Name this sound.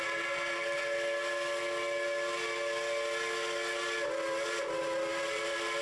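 steam locomotive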